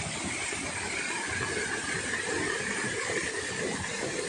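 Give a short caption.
Artificial waterfall: a steady rush of falling water.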